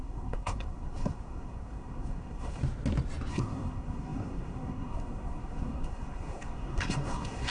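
Scattered light clicks and taps of a printed circuit board and small parts being handled on a workbench, as the board is turned over and set down on its solder side.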